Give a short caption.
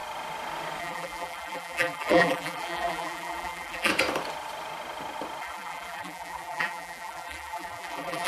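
A bench chisel pushed by hand straight down on a knife line, paring across the wood's end grain: a scattering of short sharp clicks and crunches as the edge severs the fibres.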